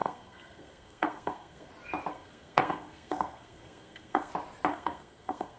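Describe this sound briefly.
Fingers mixing rice with fried fish on a plate, tapping and scraping against the plate in a run of short clicks, often in quick pairs.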